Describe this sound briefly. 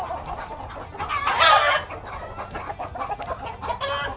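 Chickens in backyard pens: several roosters crowing again and again, their calls overlapping, with clucking in between.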